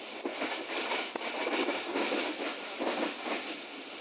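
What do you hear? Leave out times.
Passenger train running at speed, heard from inside the coach by the window: a steady rush and rumble of wheels on rails, with runs of clickety-clack as the wheels pass over rail joints now and then.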